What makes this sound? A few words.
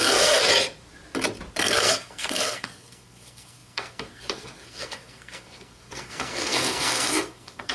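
file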